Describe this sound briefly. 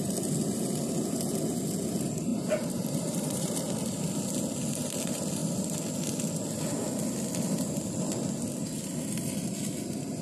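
Butane blow torch flame burning steadily against raw chicken skin, a continuous low rushing hiss.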